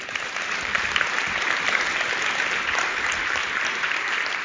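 Audience applauding steadily; the clapping cuts off suddenly near the end.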